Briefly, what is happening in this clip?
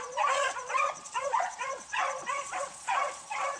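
A pack of beagles in full cry, a rapid run of overlapping yelping bays as the hounds push a rabbit's track.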